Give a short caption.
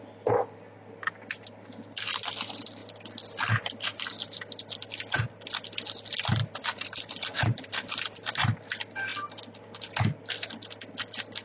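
Trading card packs being opened and the cards handled: wrapper crinkling and a dense patter of small clicks.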